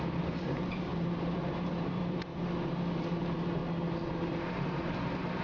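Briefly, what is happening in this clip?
Scania K93CRB bus's six-cylinder diesel engine and drivetrain droning with a whine, heard from inside the passenger saloon as the bus drives along, with road noise.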